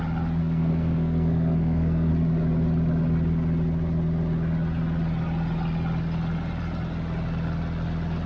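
A Cassutt 111M racer's Lycoming piston engine and propeller run steadily at climb power in flight, heard from the open-air cockpit as a constant drone with rushing air. The sound eases slightly in the last couple of seconds.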